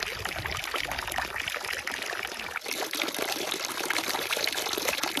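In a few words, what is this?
water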